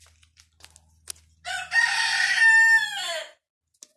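A rooster crowing once: a single loud call of about two seconds, starting about one and a half seconds in and falling in pitch at its end. A few light clicks come before it.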